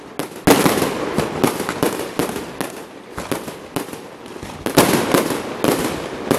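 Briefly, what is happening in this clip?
Aerial fireworks display.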